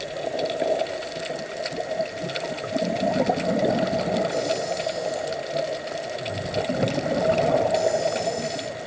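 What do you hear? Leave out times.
Underwater sound picked up through an action camera's waterproof housing.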